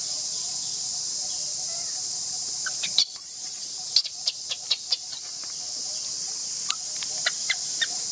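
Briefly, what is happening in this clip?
Steady high-pitched drone of insects.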